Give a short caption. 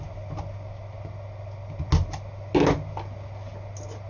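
Cardboard trading-card box being handled and opened by hand: irregular knocks and taps on the box, with a few short bouts of cardboard rubbing and sliding. A steady low hum lies underneath.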